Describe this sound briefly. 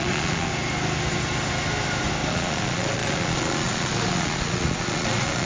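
Motor-driven disinfectant sprayer running steadily, a loud hiss over a motor hum, as it mists the inside of an aircraft's hold.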